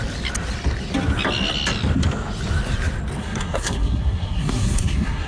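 Wind rumbling on the microphone in a small boat, with scattered clicks and knocks from handling a spinning reel and rod, and a brief higher-pitched sound about one and a half seconds in.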